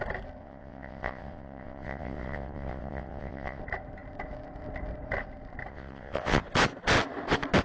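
Scooter rolling over pavement with steady road noise, a low steady hum and light ticks over bumps. About five and a half seconds in, a quick run of loud bangs and scrapes as the scooter crashes and hits the road.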